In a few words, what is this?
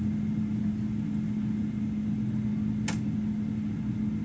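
jet engine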